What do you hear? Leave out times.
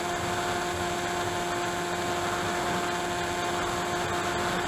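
Steady drone of an AXN foam model plane's electric motor and propeller at constant cruise throttle, with a rush of airflow hiss, picked up by the camera mounted on the plane.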